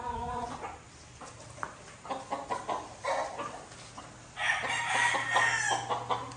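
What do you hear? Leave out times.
Gamecocks crowing.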